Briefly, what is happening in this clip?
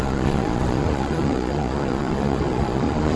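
New York City subway train running along the station track with a steady, heavy rumble that slowly fades.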